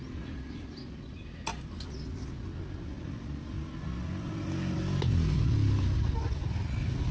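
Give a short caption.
Fish broth boiling in an aluminium pot over a wood fire while foam is skimmed off with a ladle.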